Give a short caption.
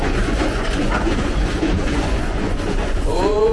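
Steady low rumble of a moving sleeper train, heard from inside the carriage.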